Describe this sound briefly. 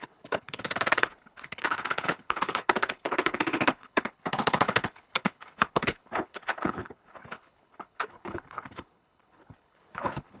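Wooden knocks and clatter as a plywood board is lifted off and wooden strips and wedges are pulled out of the frame around an end-grain oak and ash panel glue-up. A few separate knocks come first.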